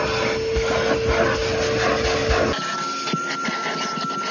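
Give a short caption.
Vacuum cleaner running steadily, its hose sucking over car floor carpet, with a steady whine from the motor.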